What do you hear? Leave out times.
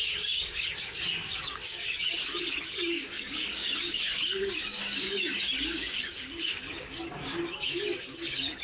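A group of turkey poults peeping and chirping without a break in high, thin calls.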